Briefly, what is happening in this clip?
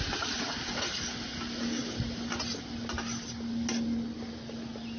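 A metal spatula knocks a few times against a pan.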